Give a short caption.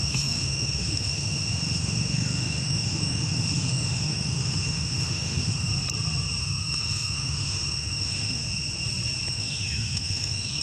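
Steady chorus of insects in the forest: an unbroken high-pitched drone on several pitches, over a low rumble.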